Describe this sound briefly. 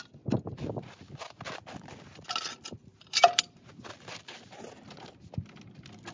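Steel ratchet jack stands being raised by hand, their toothed bars clicking and rattling in quick clusters.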